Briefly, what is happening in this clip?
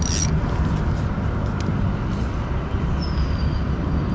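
Steady low wind rumble on the microphone.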